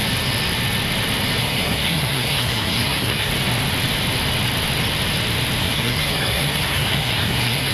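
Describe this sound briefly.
Steady flight-deck noise of an Airbus A321neo on final approach: airflow over the airframe and engine hum, even in level throughout.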